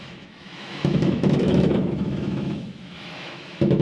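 A firework cake, a whole box of shots, going off just outside the house: rapid booming with crackling. It jumps louder with a fresh volley about a second in and again near the end.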